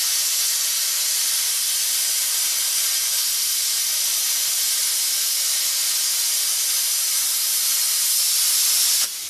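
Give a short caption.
Zeny Cut 50 air plasma cutter torch cutting through metal plate, the arc and compressed-air jet making a steady loud hiss.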